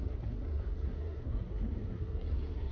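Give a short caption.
Steady road noise from inside a car cruising on a wet motorway: a deep, continuous rumble with tyre noise from the wet road surface.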